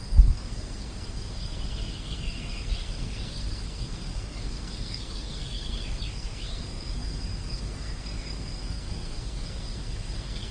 2x PZM microphones. Birds, Crickets, Bees.
Gelderland, Nederland